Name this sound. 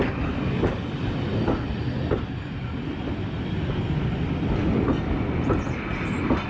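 steam train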